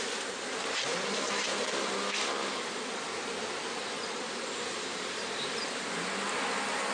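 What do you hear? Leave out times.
Honeybees buzzing around the hive entrances: a steady hum of many bees, with now and then a single bee's buzz passing close. A few sharp clicks come through.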